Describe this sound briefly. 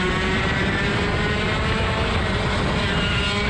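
IAME KA100 two-stroke kart engines racing in a tight pack: the onboard engine's note rises and falls as it accelerates and lifts through the corners, with the engines of the karts just ahead heard at other pitches alongside it.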